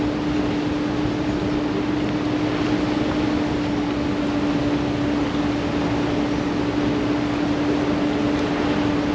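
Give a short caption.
Wooden speed boat's engine running steadily under way, over a constant rush of water and wind.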